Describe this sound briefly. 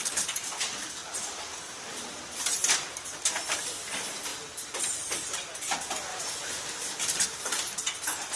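Automatic garment bagging machine running, with frequent irregular clicks and clacks over a steady mechanical noise as hangers move through it and are sleeved in plastic film.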